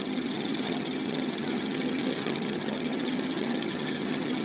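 Several go-kart engines idling together on the starting grid, an even overlapping drone with no revving.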